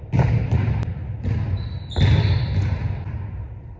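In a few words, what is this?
basketball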